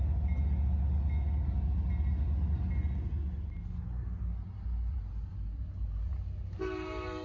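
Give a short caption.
Union Pacific diesel freight locomotive passing close with a deep engine rumble.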